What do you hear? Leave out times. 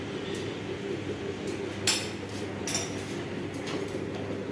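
Steady low machine hum with a few sharp metallic clinks.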